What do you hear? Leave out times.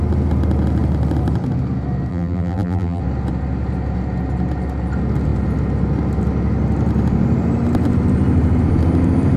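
Detroit Diesel Series 60 engine of an MCI D4500 coach, heard from inside the bus, running under load with its engine speed easing and picking up in turn.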